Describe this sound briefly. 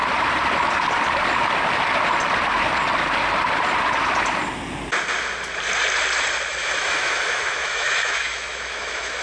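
Small rocky stream splashing over a low cascade: a steady rush of running water.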